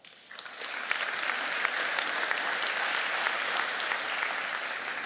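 Audience applauding in a large hall, starting about half a second in, holding steady, then fading out near the end.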